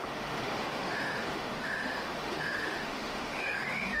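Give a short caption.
Outdoor ambience fading in.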